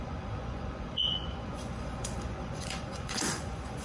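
A tarot card being pulled from the deck and laid on a marble tabletop: a brief high squeak about a second in, a few faint card clicks, then a sharp slap as the card lands near the end.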